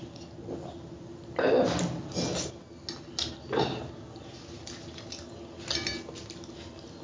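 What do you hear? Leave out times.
Close-up eating sounds of a person chewing puri and chicken curry eaten by hand: wet smacks and small clicks.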